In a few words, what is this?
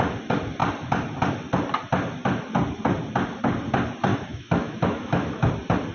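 hammer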